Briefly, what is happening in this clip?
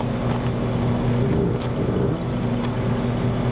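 Steady engine drone of a parked SUV left running, mixed with wind noise on the microphone.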